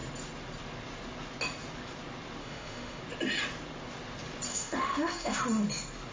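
A woman blowing her nose into a paper napkin, with several honking blows that bend in pitch, about four to five and a half seconds in. A short sniff or cough comes about three seconds in, just before.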